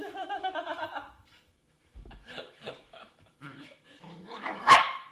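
Puppy growling in rough play, with a single loud, sharp bark about five seconds in, then more low growling.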